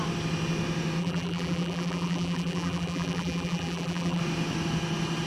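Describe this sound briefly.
Rear-loader garbage truck running while stopped, giving a steady hum.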